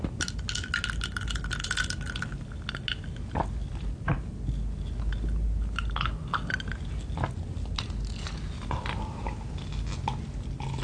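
Ice cubes clinking against a double-walled glass of iced coffee as it is lifted and drunk from. Bright clusters of clinks come about half a second in and again near the end, with scattered single clicks between.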